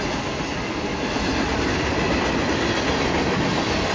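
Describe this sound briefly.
Freight train cars rolling past at speed: the steady rumble of steel wheels on rail, with a few sharp clacks, swelling and easing in loudness as the cars go by.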